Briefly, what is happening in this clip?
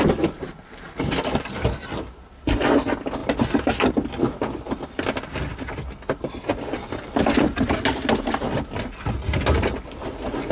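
Loose stones and broken rock rubble being shifted, picked up and dropped by hand, clattering and scraping in irregular bursts, along with handfuls of soil being scooped. Several louder clatters stand out.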